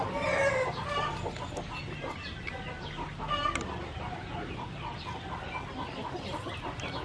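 Chickens clucking in short bursts of calls, about half a second in, around three and a half seconds in and again near the end, over a steady low background hum.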